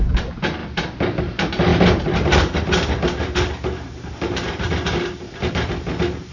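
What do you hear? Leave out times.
Hands pressing and stretching pizza dough on a metal pizza pan on a stovetop: scattered light clicks and knocks of the pan and hands.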